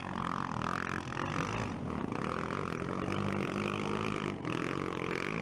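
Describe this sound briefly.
Off-road dirt-bike engines running and revving on a rough descent, the pitch rising and falling, with clattering knocks from the bike over stones.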